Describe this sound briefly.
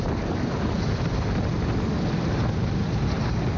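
Racing kart's engine running at speed under the onboard camera, steady throughout, with wind buffeting the microphone.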